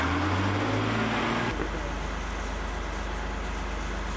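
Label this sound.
fire engine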